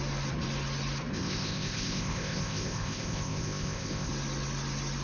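A petrol pressure washer's engine running steadily under load, with the hiss of the high-pressure spray, which drops out briefly twice.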